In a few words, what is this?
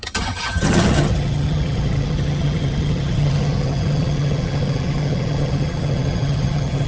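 tractor engine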